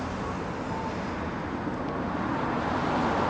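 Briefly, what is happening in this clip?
Road traffic passing on a city street: one car after another going by, their tyre and engine noise swelling and fading.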